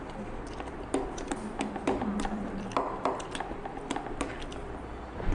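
Forks clinking and scraping on plates of chow mein, a run of sharp clicks, with a dull thump near the end.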